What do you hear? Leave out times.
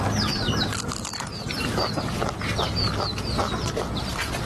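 Birds calling with many short chirps, with chicken clucks among them. Frequent light clicks come from food and utensils being handled, over a low steady hum.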